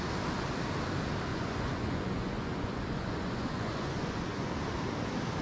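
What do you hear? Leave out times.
Steady rushing noise of ocean surf and wind.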